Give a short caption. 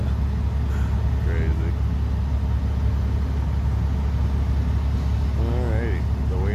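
Semi truck's heavy diesel engine idling steadily, heard from inside the cab as a low drone.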